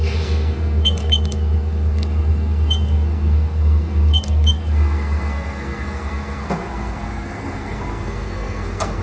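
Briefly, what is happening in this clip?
Haas VF5 vertical machining center running its axes.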